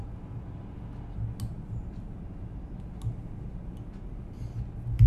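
Light handling sounds at a fly-tying vise as the thread is tied off on a jig head: a few faint ticks over a low rumble, then a louder knock about five seconds in.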